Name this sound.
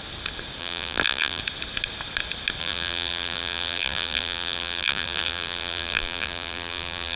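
rain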